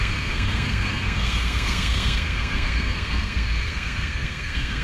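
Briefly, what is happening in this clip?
BMW S1000RR inline-four engine running under way, with wind rushing over the microphone; the engine note rises and falls a little.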